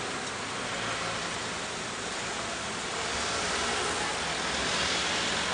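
Street traffic noise with cars driving by. It grows louder about three and a half seconds in as a car passes close.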